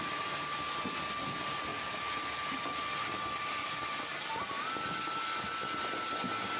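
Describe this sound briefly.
Flower-pot firework fountain spraying sparks with a loud, steady hiss.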